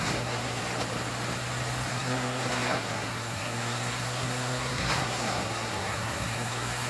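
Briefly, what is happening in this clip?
A tracked horizontal wood grinder runs steadily under load, its diesel engine holding a constant low drone as it shreds logs and stump wood. Scattered cracks and knocks of wood breaking come through the grinding noise.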